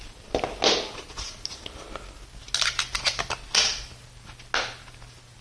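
Handling an IQOS Iluma Prime while wrapping a magnetic fabric cover around it. A few sharp clicks are heard as the cover's magnets snap against the device, the loudest about half a second in, with more near the middle and end, and light rustling of the cloth between them.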